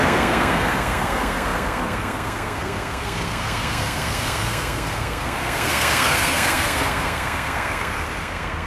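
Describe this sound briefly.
Street traffic on a slushy, snow-covered road.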